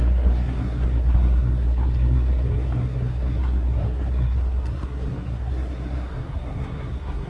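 Pot of sour cabbage and fish soup at a rolling boil, over a steady low rumble, with a few faint clicks.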